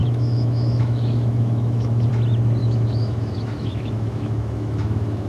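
A steady low engine rumble, with small birds chirping in short high calls over it.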